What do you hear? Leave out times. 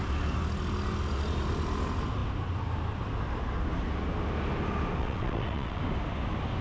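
Steady road traffic noise, vehicles passing on a city street, heard from a moving bicycle, with a few short high tones now and then.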